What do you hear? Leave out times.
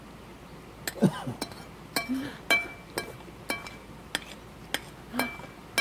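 Metal spoons clinking and scraping against ceramic bowls during a meal.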